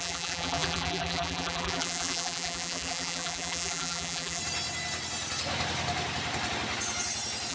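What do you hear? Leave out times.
Sawmill band saw running steadily with a constant whine as a log is fed through the blade to cut planks.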